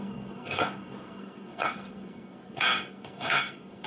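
Chef's knife cutting through an onion and striking a wooden cutting board: about five separate strikes, roughly one a second.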